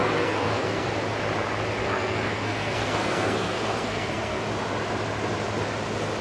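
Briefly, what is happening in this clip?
A small airplane flying overhead.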